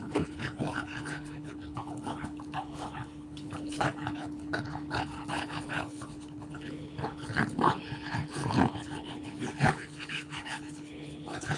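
Dogs play-growling in many short, irregular bursts as they tussle together.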